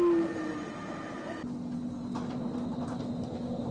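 Electric tram sounds: street noise at a tram stop with a short, loud pitched sound just after the start. Then, after a sudden cut, the inside of a moving tram's driver's cab, with a steady low hum from the tram's running gear and drive.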